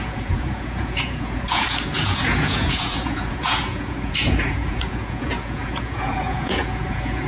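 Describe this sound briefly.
Plastic buttons on handheld garage-door remotes and a duplicator's keypad being pressed and handled: scattered sharp clicks and short rustles, irregularly spaced.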